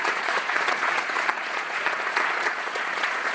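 An audience applauding steadily: many hands clapping at once, greeting an award recipient as she is called up to the front.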